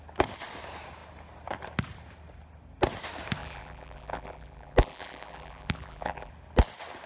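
A 200-gram consumer fireworks cake firing shot after shot: about a dozen sharp bangs at uneven intervals, less than a second apart, over a steady crackling hiss from the sparkling bursts.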